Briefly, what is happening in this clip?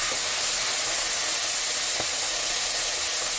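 Pomfret fish frying in hot oil in an aluminium kadai, sizzling steadily as the lid is lifted off.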